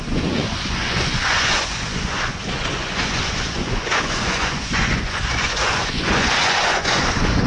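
Wind buffeting the microphone while riding downhill, over the hiss of edges scraping packed snow, which swells in surges every second or two as turns are carved.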